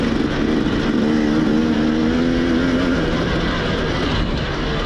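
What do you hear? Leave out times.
Racing motorcycle engine under hard throttle, its pitch climbing and dropping repeatedly as the bike speeds up and slows down.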